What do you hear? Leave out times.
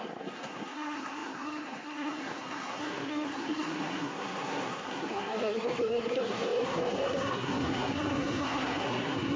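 Alstom X'trapolis electric suburban train pulling out and accelerating away. Its traction motors whine in several tones that climb steadily in pitch, over the rumble of the wheels on the rails.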